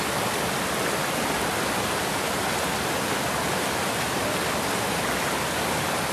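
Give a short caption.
Water pouring over a concrete weir into churning whitewater: a steady, even rushing with no breaks.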